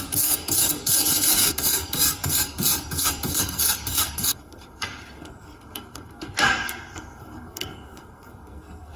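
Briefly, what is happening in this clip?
Metal hand-tool work on a rusty steel stove top: end-cutting pincers scraping, gripping and twisting out rusted screws, with scattered scrapes and a few sharp metallic clicks.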